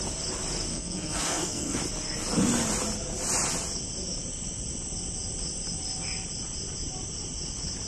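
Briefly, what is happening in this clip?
Crickets and other night insects chirring in a steady, finely pulsing high-pitched chorus.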